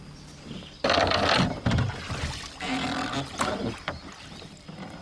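Long wooden oars rowing a small rowboat: splashing strokes through the water, the loudest a little under a second in, with weaker strokes after it.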